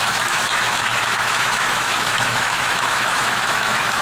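Audience of delegates applauding in a large assembly hall: a steady, even patter of many hands clapping, fairly quiet on the podium microphones.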